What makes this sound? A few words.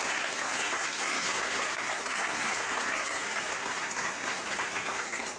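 applause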